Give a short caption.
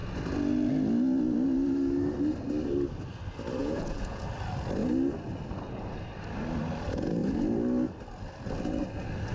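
Dirt bike engine revving up and easing off again and again, its pitch climbing and dropping several times as the bike runs around a motocross track, with a steady rush of noise underneath.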